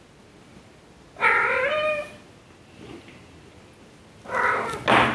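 British Shorthair kittens meowing: one drawn-out cry of about a second near one and a half seconds in, then two shorter cries near the end, the last one the loudest and sharpest.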